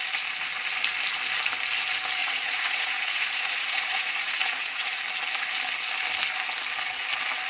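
Hot oil sizzling steadily in a kadai as freshly added coriander leaves fry with the spices, with faint ticks and scrapes of a metal spoon stirring.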